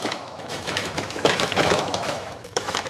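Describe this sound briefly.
Glossy plastic shopping bag crinkling and rustling as it is picked up off the floor and handled, a dense run of small crackles.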